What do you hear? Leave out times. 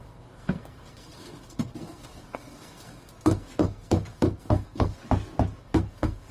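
Shoemaker's hammer striking: a few separate blows.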